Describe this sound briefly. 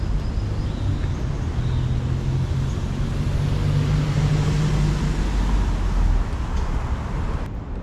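A car driving by on the street.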